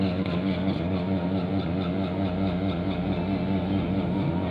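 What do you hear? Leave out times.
Sport motorcycle engine running at held revs, its pitch wavering up and down as the stunt rider works the throttle.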